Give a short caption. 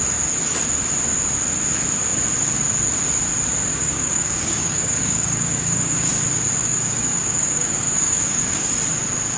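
Steady high-pitched drone of insects.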